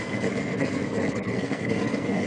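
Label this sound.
engine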